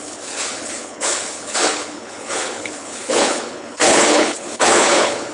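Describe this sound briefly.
Butcher's knife cutting and trimming a raw beef topside on a cutting board, with scattered knocks of the blade and meat against the board.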